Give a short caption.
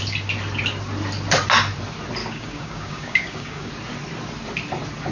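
Bathwater splashing and sloshing in a bathtub as hair is wetted, shampooed and rinsed by hand.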